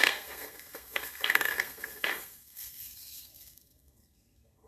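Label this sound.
plastic wrapping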